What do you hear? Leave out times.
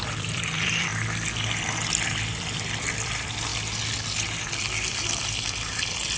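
Water poured in a steady stream into a pot of stewed pork bones, potatoes and green beans, splashing onto the food as the pot fills with broth.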